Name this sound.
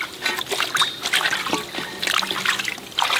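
water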